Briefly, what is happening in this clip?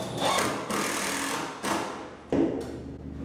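A 12-volt Milwaukee cordless impact driver hammering as it drives screws into a wooden frame, in several runs.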